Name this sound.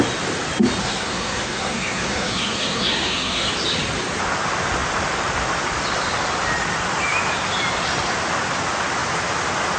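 shovel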